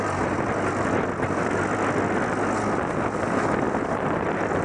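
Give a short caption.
Off-road buggy engine running steadily while driving over rough field ground, with wind on the microphone.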